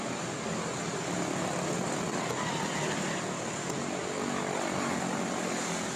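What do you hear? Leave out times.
A pack of small single-cylinder Briggs & Stratton Animal racing engines buzzing at full throttle as the cars lap a small oval.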